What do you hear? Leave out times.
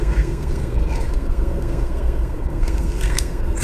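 Small die-cast metal toy car pushed back and forth by hand on a hard tabletop.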